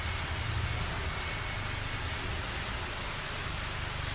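Steady rushing hiss with a low hum beneath it, even and unbroken throughout.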